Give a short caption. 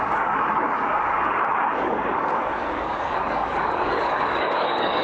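BAE Hawk T1 jet with its single Adour turbofan flying past.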